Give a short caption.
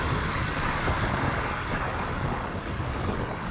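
Motorcycle engine under way, with wind rushing over the microphone.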